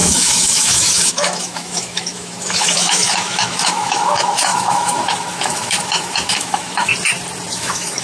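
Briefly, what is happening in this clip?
Pork steaks sizzling and crackling in a hot frying pan.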